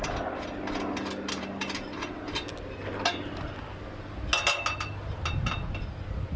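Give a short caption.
A steady engine-like drone with a slightly wavering pitch, with sharp metal clicks and clinks on top as a wrench spins the lug nuts off a travel trailer's bumper-mounted spare tire.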